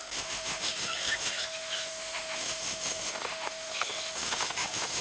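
Hollow-chisel mortising machine running with a steady motor hum, its square chisel and auger plunging into a hardwood block with repeated short, high squeals.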